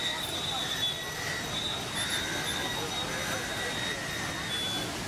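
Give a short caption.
Steady rushing roar of the Narayani River in flood, with a crowd's voices mixed in. Thin, broken high whistling tones run over the roar.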